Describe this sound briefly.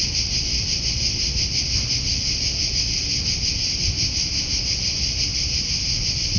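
Cicadas singing in a steady, unbroken high-pitched chorus, with a low rumble underneath.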